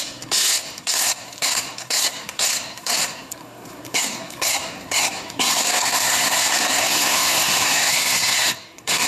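Cordless drill with a wide paddle bit boring down through bark into a green ash bowl blank: the trigger is pulsed in short bursts about twice a second, then held for a steady run of about three seconds, then pulsed again.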